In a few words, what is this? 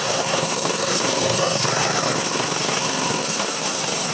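engine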